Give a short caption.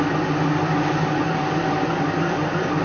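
3D printer running: its stepper motors whine in quick, short tones that slide up and down in pitch, over a steady low hum.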